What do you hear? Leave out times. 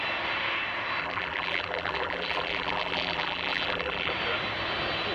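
Jet airliner engine noise.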